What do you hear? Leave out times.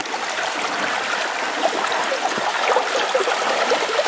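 Shallow creek running over a rocky bed, a steady babbling and trickling.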